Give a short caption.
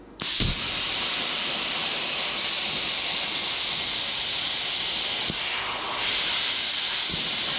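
CUT50 plasma cutter cutting 18-gauge sheet steel.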